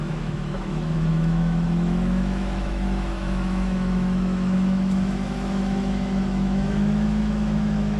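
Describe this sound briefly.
Segway Villain side-by-side UTV engine running under load off-road, its pitch climbing and dropping several times as the throttle is opened and eased.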